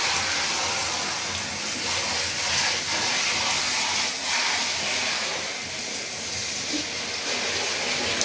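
Handheld shower spraying water over a wet Labrador's lathered coat in a bathtub, rinsing out the shampoo: a steady hiss of running water.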